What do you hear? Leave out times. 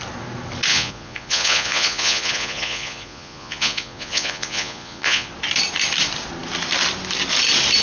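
Clear plastic bag of keyboard stabilizer parts crinkling and rustling as it is handled and emptied, with a few sharp clicks of small plastic parts.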